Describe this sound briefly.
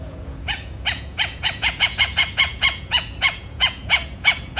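A bird calling: scattered sharp calls.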